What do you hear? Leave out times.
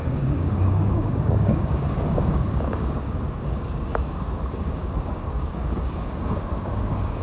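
Fast-flowing river water rushing over rocks, with a deep rumble of wind buffeting the microphone.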